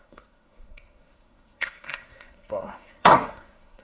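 Eggs being cracked into a mixing bowl: a few sharp taps of shell and handling clatter of shells and dishes, the loudest a single knock a little past three seconds in.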